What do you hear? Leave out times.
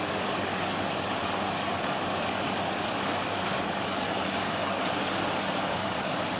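Nabha NS-929 4x4 combine harvester running steadily while harvesting: the engine's low hum under a dense, even mechanical noise from the working machine.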